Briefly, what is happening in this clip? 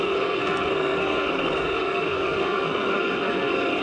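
Paragon 2 sound decoders in a pair of Broadway Limited Imports HO scale GE AC6000CW locomotives playing the sixteen-cylinder turbo diesel engine sound, running steadily through the models' small speakers with a constant hum and little deep bass.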